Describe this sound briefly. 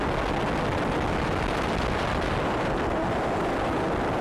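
Go-kart engine running hard through a lap, heard from an onboard camera, loud and distorted, with the engine note rising and falling through the bends. Wind rushes over the microphone throughout.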